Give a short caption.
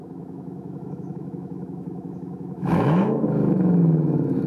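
Ferrari 599 GTO's V12 accelerating, heard from inside the cabin.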